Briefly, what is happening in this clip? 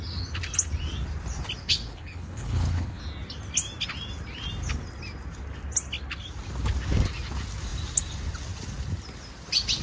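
Small aviary finches and softbills chirping and calling: many short, high chirps and tweets, often overlapping, with a few low muffled thumps among them.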